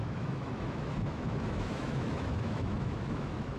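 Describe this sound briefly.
Sea waves surging and breaking against shore rocks, with wind buffeting the microphone.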